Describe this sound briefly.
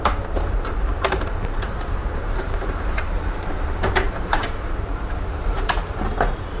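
Scattered clicks and knocks of the plastic casing and tools as the front cover of an HP LaserJet P1007 laser printer is unclipped and taken off.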